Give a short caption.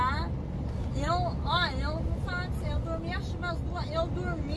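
Steady drone of a Scania 113 truck's diesel engine and road noise heard inside the cab while cruising on the highway, with a woman talking over it.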